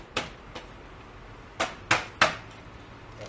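Hollow knocks of white plastic (PVC) pipes and elbow fittings being tapped and shifted into line on a concrete floor: a few knocks near the start, then three louder ones in quick succession about one and a half seconds in.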